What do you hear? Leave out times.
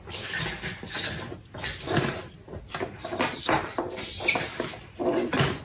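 Small clicks and rustles of coax cable and heat-shrink tubing being handled on a wooden bench.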